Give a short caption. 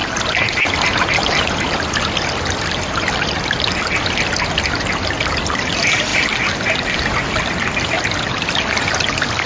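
Steady trickling, running water, with mallards dabbling and splashing on it.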